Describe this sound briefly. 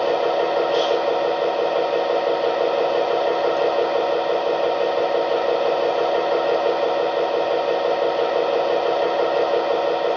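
DCC sound decoder in an Irish A class model diesel locomotive playing a diesel engine idling steadily, with a fast pulsing beat, through the model's EM1-style speaker, its sugar cube speaker removed.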